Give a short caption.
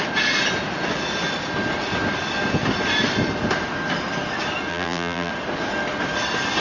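Covered hopper grain cars of a long freight train rolling past: a steady rumble of steel wheels on the rail under a thin, steady high wheel squeal. A few brief louder screeches break in.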